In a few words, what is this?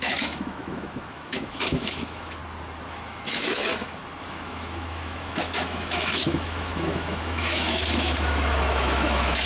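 scraping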